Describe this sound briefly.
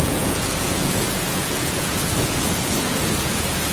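Steady rain falling.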